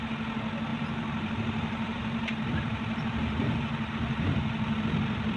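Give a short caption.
Steady machine hum, like an engine running at idle.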